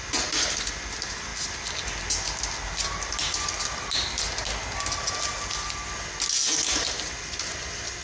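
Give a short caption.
Plastic zip tie being threaded and pulled tight around cables: faint scattered clicks and handling ticks.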